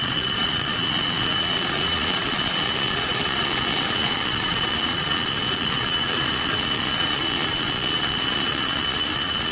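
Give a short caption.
Helicopter turbine engine running on the ground: a steady high-pitched whine over an even rush that holds constant throughout.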